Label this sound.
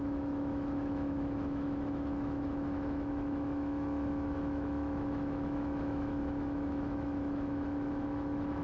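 boat engine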